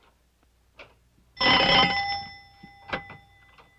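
A doorbell rings once, a metallic bell tone that starts sharply about one and a half seconds in and fades over about a second. A sharp click and a few light knocks follow.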